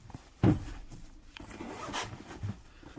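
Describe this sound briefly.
Tools being handled as an impact wrench is got out.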